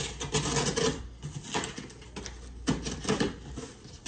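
Box cutter slicing through the packing tape on a cardboard box, a scratchy rasp for about the first second, then a few sharp crackles and snaps as the cardboard flaps are pulled open.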